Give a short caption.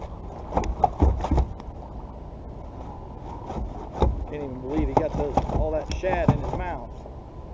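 Handling noises of fishing gear in a kayak: scattered knocks and clicks of rod, reel and hull as a fish is reeled in and unhooked, over steady low background noise.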